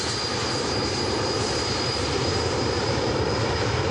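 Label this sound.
jet engine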